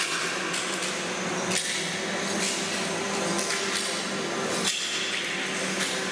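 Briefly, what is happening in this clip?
Broken ceramic shards clinking and crunching underfoot as people step across a floor covered with them: scattered sharp, irregular clinks over a steady low hum.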